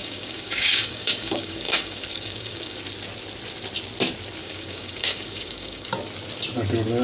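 Cooked rice being tipped from a steel bowl and spread with a metal spoon over chicken masala in a large pot, layering a biryani for dum cooking. Over a faint steady hiss there is a handful of sharp, spaced-out clinks and scrapes as the metal spoon and bowl strike the pot.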